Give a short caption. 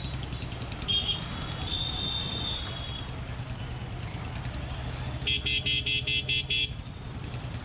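Motorcycle engine running steadily at low speed in traffic.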